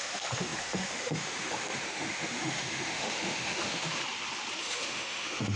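Spring water running steadily from a wooden trough spout and splashing onto rock and into a plastic bottle held under it, with a few brief splashes and knocks near the start and near the end.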